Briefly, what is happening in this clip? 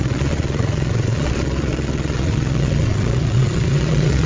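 Motorcycle engine running steadily while riding slowly, its low pulse dominating.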